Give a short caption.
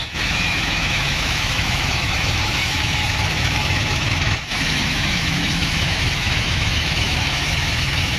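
Pandan Bandsaw36 band sawmill cutting through a mahogany log: a steady, loud hiss of the blade in the wood over the low rumble of the running machine.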